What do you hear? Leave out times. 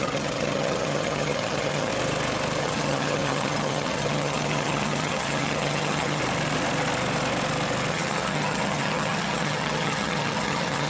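Rotakt walk-behind petrol lawn mower running steadily while cutting through tall grass.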